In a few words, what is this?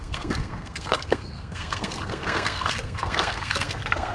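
water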